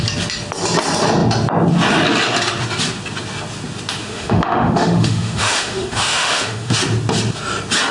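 Workshop handling noise: a couple of sharp wooden knocks as a particleboard router template and its clamp are taken off a wooden benchtop, then a hand brushing wood chips out of the freshly routed recess in repeated rubbing strokes.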